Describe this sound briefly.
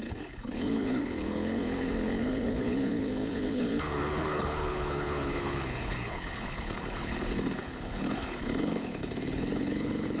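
Yamaha YZ250 two-stroke dirt bike engine revving up and down under riding, its pitch rising and falling repeatedly with throttle and gear changes.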